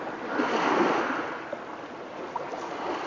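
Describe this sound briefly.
Small waves washing onto a gravel shore.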